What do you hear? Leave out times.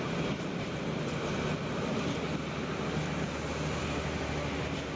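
A train running on the track, its wheels rumbling and clattering over the rails.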